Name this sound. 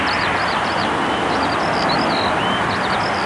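jet airliner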